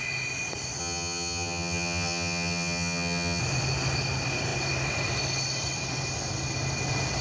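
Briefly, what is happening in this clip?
Fighter jets' turbofan engines running at idle: a steady high-pitched whine over a low hum.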